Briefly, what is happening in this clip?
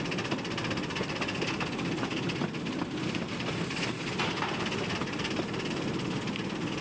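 Narrow-gauge passenger train running along the track, a steady rumble of the carriage and its wheels on the rails, heard from an open carriage window.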